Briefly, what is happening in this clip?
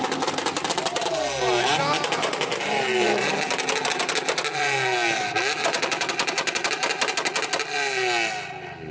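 A car engine revving hard over and over, its pitch sweeping up and down with each rev and the exhaust firing in a rapid, rattling pulse.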